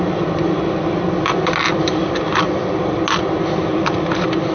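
Small plastic building bricks clicking as they are handled and picked off a baseplate: a quick run of light clicks, then a sharper single click, and a few more scattered taps, over a steady low hum.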